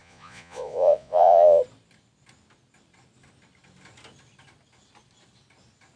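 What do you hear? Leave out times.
Spotted dove (tekukur) cooing.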